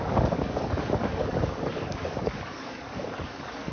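Wind buffeting the microphone in an open-air stadium: an irregular, rumbling noise that eases off somewhat toward the end.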